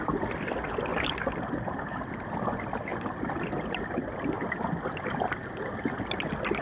Recorded with a pair of JrF D-Series hydrophones and a Marantz PMD661
TX, USA, 12 December 2015